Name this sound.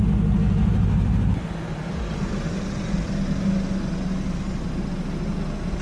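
car engine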